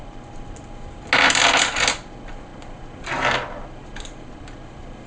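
Small metal tuning weights from a Cyborg R.A.T. 7 gaming mouse clinking as they are dropped onto a desk: a sharp clatter about a second in, then a softer scrape a couple of seconds later.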